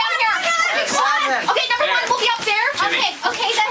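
A group of teenagers all talking over one another at once, with many voices overlapping and no one voice standing out.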